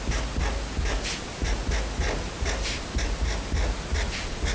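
Felt-tip marker drawing short tally strokes on paper, a quick run of brief scratchy strokes about three a second.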